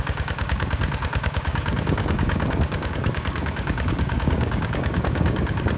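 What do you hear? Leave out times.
HINOTA HG Gold 155 DI walking tractor's single-cylinder diesel engine running steadily under load, a rapid even chugging, as it pulls a disc plow through dry soil.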